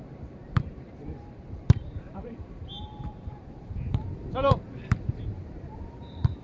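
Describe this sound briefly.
Beach volleyball rallies: a series of sharp slaps of hands and forearms striking the ball, with a few short shouts from the players.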